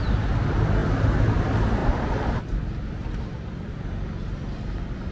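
City street ambience with steady road-traffic noise. About a third of the way in it cuts abruptly to a quieter traffic background.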